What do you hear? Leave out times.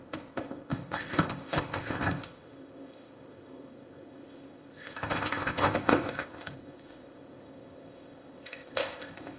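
Plastic clicks and clatter as a Brother DR-B023 drum unit with its TN-B023 toner cartridge is handled and slid into a Brother laser printer.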